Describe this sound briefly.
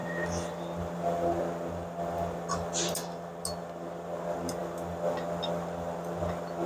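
A steady low machine hum, with scattered metallic clicks and clinks as parking-brake shoes and their springs are handled and fitted onto a car's rear brake backing plate around the hub.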